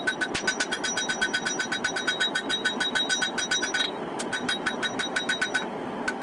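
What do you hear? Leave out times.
Hand hammer forging a hot katana blade on a steel anvil, each blow ringing the anvil.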